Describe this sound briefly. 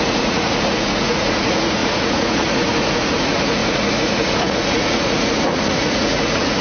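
Steady rushing background noise with no clear pitch.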